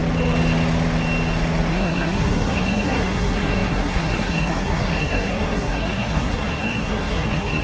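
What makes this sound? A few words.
reversing alarm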